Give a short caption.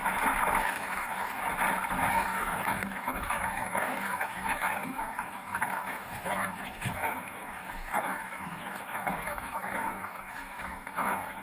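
A 505 racing dinghy sailing through chop: a steady rush of water along the hull, with frequent slaps and knocks as the hull meets the waves.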